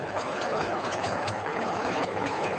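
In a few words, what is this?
ride train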